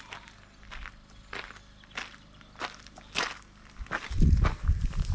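Footsteps crunching on gravel, a little under two steps a second, growing louder as they approach. Near the end, loud rubbing and knocking as a hand handles the camera mounted on the model aeroplane.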